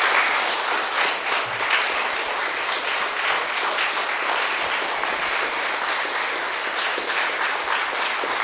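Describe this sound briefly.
Audience applause.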